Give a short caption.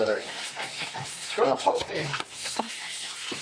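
Kitchen tap running steadily onto a plastic strainer in a steel sink, with hands rinsing and squeezing soaked puffed pork skin under the stream.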